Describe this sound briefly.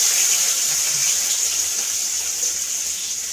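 Garlic and dried red chillies tipped into hot oil in a kadai for a dal tempering (phoron), the oil sizzling loudly and slowly dying down.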